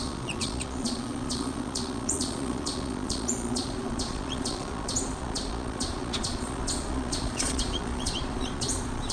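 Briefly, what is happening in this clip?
Wild birds calling.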